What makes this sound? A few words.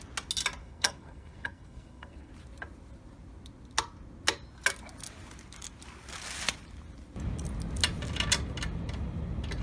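torque wrench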